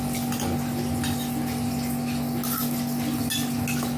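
Metal spoon and fork clicking and scraping against a ceramic plate a few times, over a steady hum.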